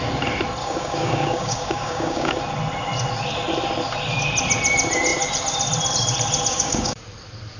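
Forest ambience: a steady drone with scattered bird chirps and, about halfway through, a fast high trill typical of an insect or bird. The whole sound drops sharply about a second before the end.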